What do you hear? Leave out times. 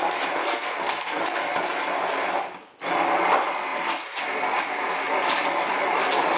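Immersion blender running in a glass measuring cup, emulsifying soy milk and a slow stream of oil into eggless mayonnaise.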